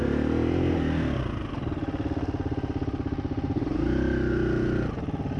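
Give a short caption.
Dirt bike engine running at low speed under load, its revs rising and falling in short swells as it climbs a rocky trail.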